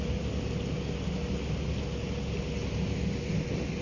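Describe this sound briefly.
A fishing boat's engine running steadily while under way: a low drone with a steady hum, over the even rush of the boat's wake and the passing water.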